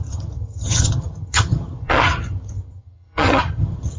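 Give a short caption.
Small metal cabinet door-arm hardware clinking and scraping as it is handled: a string of separate light clinks and rattles with short pauses between them.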